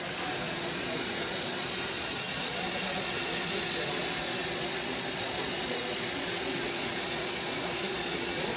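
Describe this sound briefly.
Plastic chain-wrapping extrusion line running steadily: a continuous machine hum with a steady high whine over it.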